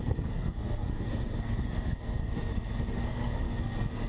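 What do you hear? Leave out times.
Honda Africa Twin motorcycle engine running steadily while riding along a dirt road, heard from a helmet chin-mounted camera.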